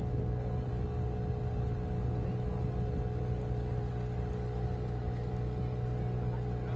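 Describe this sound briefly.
Engine running steadily at a constant speed, a low unchanging drone.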